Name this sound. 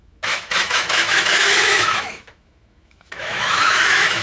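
RC car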